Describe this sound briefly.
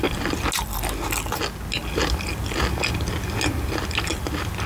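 Chewing and biting into crispy glazed fried chicken, with many irregular sharp crunches of the coating.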